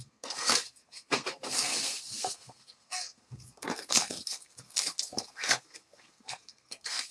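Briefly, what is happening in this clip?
Hands opening a Topps Triple Threads baseball card box and its packaging: plastic and foil wrapping crinkling and tearing, cardboard scraping, with scattered sharp clicks and knocks.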